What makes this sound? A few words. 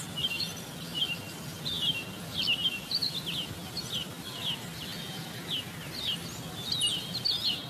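birds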